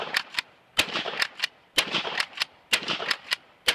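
Pump-action shotgun fired five times in steady succession, about one shot a second, each report ringing out briefly. Between shots come two fainter clacks, the slide being racked back and forward.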